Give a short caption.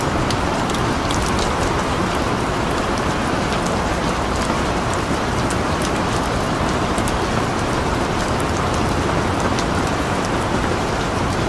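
Steady rainfall: an even hiss with many small, sharp drop ticks scattered through it.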